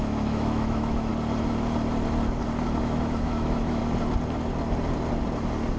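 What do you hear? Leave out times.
Suzuki V-Strom 650's V-twin engine running steadily under way on a gravel track, heard from on board over a steady rush of noise.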